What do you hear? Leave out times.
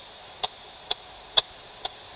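P-SB7 spirit box sweeping through radio stations and playing through a small external speaker.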